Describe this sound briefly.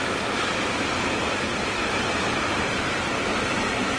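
A train approaching and passing close by.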